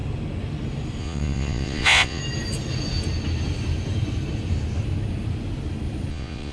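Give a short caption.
Double-stack intermodal freight train rolling past: a steady low rumble of wheels on rail, with thin high wheel squeals coming and going.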